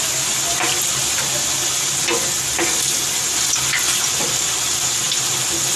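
Palm-pulp fritters (taler bora) sizzling as they deep-fry in hot oil over a medium flame, with a few short clicks and taps as a wooden spatula turns them in the pan.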